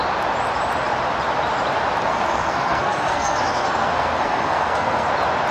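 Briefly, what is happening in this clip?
Steady rushing outdoor noise with no rhythm, with faint high bird chirps a few times.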